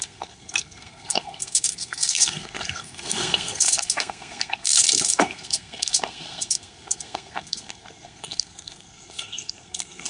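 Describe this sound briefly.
Close-up eating sounds: wet chewing, lip smacks and crackles as pieces of puffed luchi puri soaked in chicken curry are eaten by hand.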